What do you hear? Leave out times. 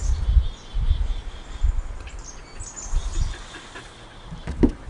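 Small birds chirping on and off in short high calls over gusts of low rumbling noise, with a couple of sharp clicks.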